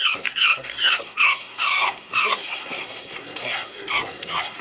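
A dog whining: a steady run of short, high whines, two or three a second.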